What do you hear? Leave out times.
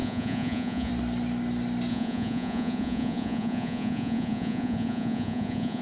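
Aquarium water pump running with a steady low electric hum over a soft, even hiss of moving water, and a thin high whine above it.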